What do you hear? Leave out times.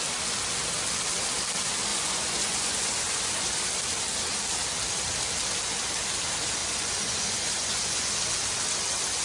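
Heavy rain pouring steadily onto a flooded street, a dense, even hiss of drops on pavement and standing water.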